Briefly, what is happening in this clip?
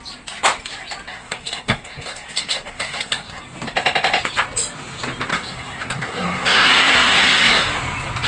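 Household cleaning around a TV and its stand: scattered light clicks and knocks of things being handled.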